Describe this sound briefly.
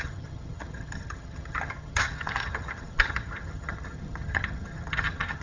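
Tarot cards being shuffled and handled by hand: irregular soft snaps and flicks of card stock.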